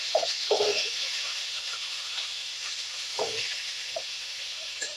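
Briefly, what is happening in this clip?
Cut vegetables (bitter gourd, drumstick pieces, potato, pumpkin, brinjal, carrot) going into hot oil in a wok and sizzling steadily.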